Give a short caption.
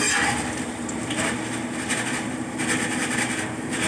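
Metal kitchen utensils clinking and knocking against a wok, in irregular taps and scrapes, as a wire mesh strainer scoops French fries out of frying oil.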